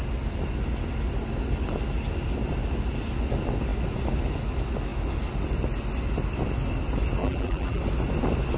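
Tugboat's diesel engine running steadily under load as it tows a tanker on a line: a loud, even, low rumble heard from on deck.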